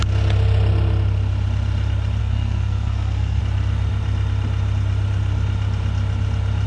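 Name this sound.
diesel engine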